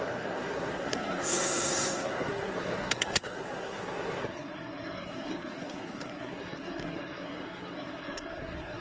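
Aluminium drink can opened by its pull tab: a faint click and a short sharp hiss of escaping gas, followed by three quick clicks, over a steady rushing background.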